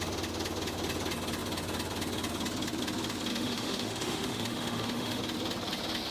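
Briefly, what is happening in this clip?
Fordson Power Major tractor's four-cylinder diesel engine running steadily with a fast, even clatter.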